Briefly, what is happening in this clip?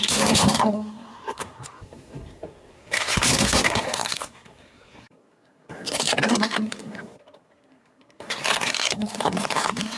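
A car tyre rolling slowly over objects and crushing them one after another: a plastic Rubik's cube, a bell pepper and plastic toys.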